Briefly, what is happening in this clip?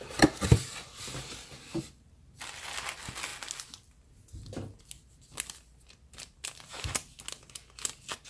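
A cardboard mailer box being opened and unpacked by hand: tearing and crinkling of packing tape, tissue paper and clear plastic sleeves, in uneven bursts with short pauses.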